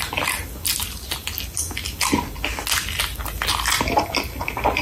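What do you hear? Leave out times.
Close-miked chewing of rotisserie chicken: wet mouth sounds with many irregular sharp clicks and smacks.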